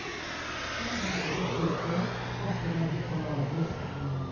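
Large radio-controlled model turboprop trainer flying a low pass, its engine and propeller note sweeping down in pitch and back up in the first two seconds as it goes by.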